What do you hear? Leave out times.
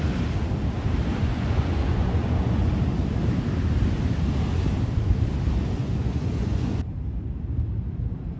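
Wind buffeting the microphone over a steady rushing hiss.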